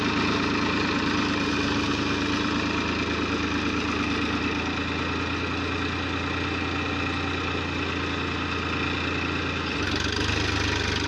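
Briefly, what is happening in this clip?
Massey Ferguson 7250 DI tractor's three-cylinder diesel engine running steadily under load while pulling a tine cultivator through the soil.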